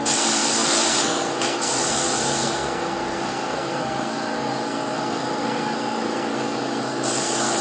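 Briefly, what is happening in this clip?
Stopped New York City subway train's equipment humming steadily, broken by several loud bursts of compressed air hissing from its air system.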